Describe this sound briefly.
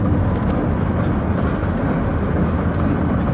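Diesel-hauled freight train rolling slowly through a rail yard: a steady rumble of locomotives and cars on the rails.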